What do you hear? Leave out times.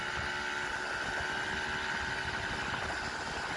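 Motorized bicycle's small engine pulling away.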